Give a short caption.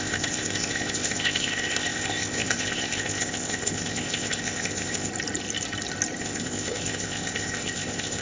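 Aquarium water bubbling and trickling steadily, with fine crackling bubble pops, from the tank's aeration or filter.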